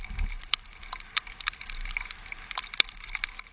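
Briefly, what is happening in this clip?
Mountain bike running fast down a rough gravel trail, its tyres crunching over stones and the bike rattling and knocking over bumps, with wind gusting on a helmet-mounted camera's microphone.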